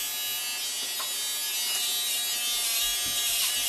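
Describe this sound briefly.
Electric hair clippers buzzing steadily as they cut through long hair.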